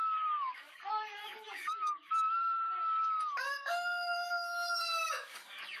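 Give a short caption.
Rooster crowing.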